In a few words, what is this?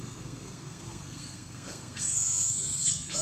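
monkey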